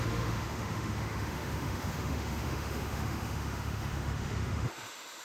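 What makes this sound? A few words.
tractor engine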